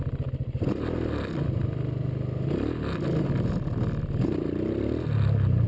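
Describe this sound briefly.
Yamaha quad bike's engine running under throttle.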